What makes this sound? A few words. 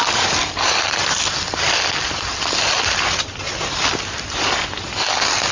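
footsteps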